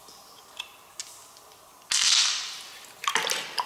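Wet handling of an opened freshwater mussel: a few soft clicks, then a sudden splash of water about two seconds in that fades over a second, followed by a run of sharp wet squelching clicks as fingers work in the mussel flesh.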